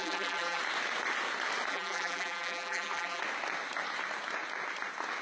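A small audience applauding: many hands clapping in a dense, steady patter that starts to die away near the end.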